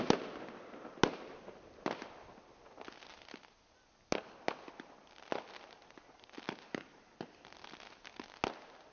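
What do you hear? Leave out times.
Fireworks display: a rapid barrage of aerial shell bursts, with sharp bangs following close on one another.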